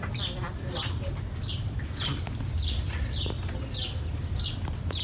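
A bird calling faintly, a steady series of short, falling chirps, a little under two a second.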